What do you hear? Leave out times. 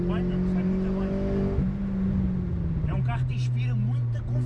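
Opel Corsa OPC's 1.6 turbo four-cylinder engine heard from inside the cabin with its exhaust cut-out open, pulling through the gears.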